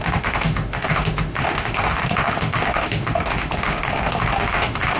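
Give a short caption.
Continuous fast typing on an SGI Granite mechanical keyboard with linearized orange Alps switches, a stock steel plate and thick PBT keycaps: a dense clatter of keystrokes with a few brief pauses.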